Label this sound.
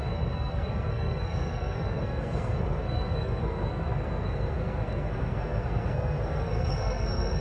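freight train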